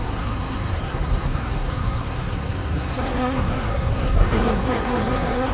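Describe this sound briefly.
Willughby's leafcutter bee (Megachile willughbiella) buzzing in flight.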